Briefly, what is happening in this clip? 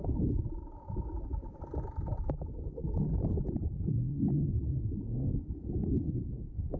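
Swimming-pool water heard through a submerged GoPro: a muffled, irregular churn of water and bubbles stirred by swimmers, with sharp knocks and splashes here and there.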